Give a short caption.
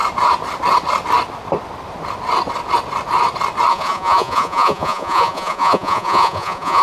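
Hand saw cutting through a split firewood log in steady back-and-forth strokes.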